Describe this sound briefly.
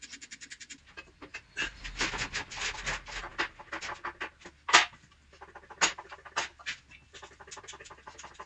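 Ratchet wrench clicking in runs of rapid ticks as the exhaust bracket bolts are tightened under the car.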